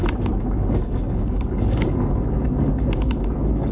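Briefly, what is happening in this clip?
Car driving along a mountain road, heard through an in-car camera: steady engine and tyre rumble.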